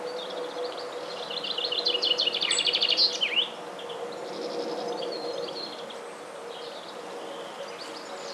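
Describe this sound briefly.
Small songbirds twittering outdoors.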